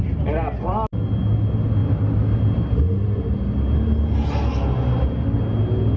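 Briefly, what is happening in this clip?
Performance car engines running in drag-race staging lanes.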